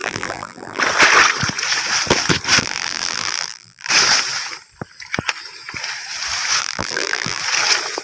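Shallow swamp water splashing and sloshing in noisy bursts, with a few sharp clicks, as a PVC-pipe eel trap is handled and pulled out of the water among the grass.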